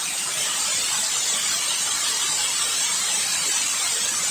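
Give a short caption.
Steady rush of river water running over a small cascade of rapids, an even hiss that holds without a break.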